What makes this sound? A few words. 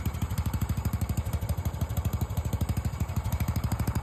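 lawn mower engine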